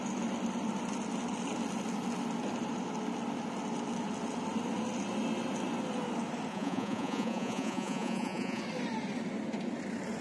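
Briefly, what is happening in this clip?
Excavator-mounted pile driver working a pile: diesel engine and hydraulic driving head running steadily as one continuous mechanical noise, with no separate hammer blows.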